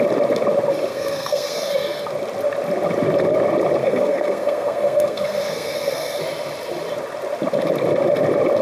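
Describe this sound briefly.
Scuba diver breathing through a regulator underwater.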